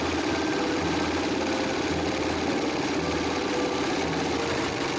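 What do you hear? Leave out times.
Harley-Davidson Sportster's V-twin engine running steadily as the motorcycle is ridden along a road, with a constant rush of wind and road noise over it.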